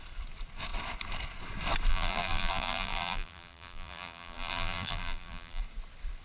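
Close handling noise from rod and reel: a rustling scrape about two to three seconds in, and a single sharp click about five seconds in.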